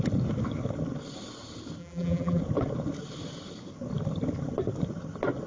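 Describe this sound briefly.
Scuba diver breathing through a regulator underwater.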